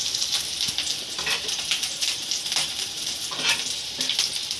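Chicken kababs sizzling steadily in shallow oil in a pan over medium heat, browned on both sides and done. A few short clicks of a spatula against the pan come as they are lifted out.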